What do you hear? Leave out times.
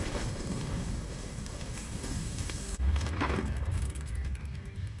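Brompton folding bike rolling along a dirt woodland path, with small knocks and rattles.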